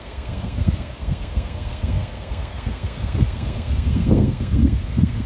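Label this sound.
wind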